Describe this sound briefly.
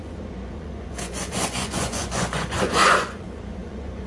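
A long knife sawing back and forth through a soft, crusty egg-white bread loaf on a wooden cutting board, a quick run of rasping strokes as slices come off.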